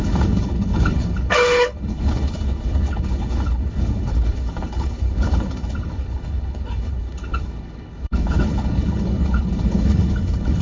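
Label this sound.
bus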